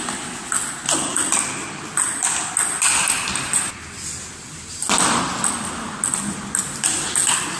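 Table tennis rally: the ball clicking off bats and table in quick succession, a short lull a little past halfway, then a louder, sharper hit followed by more quick clicks. The hits echo in a large sports hall.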